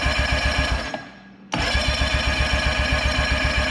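A Tohatsu 20 hp four-stroke outboard being cranked over by its starter without firing: a steady, rhythmic chugging crank that stops about a second in, then a second crank starting just under two seconds in. It is turned over only to circulate oil into the new filter after an oil change.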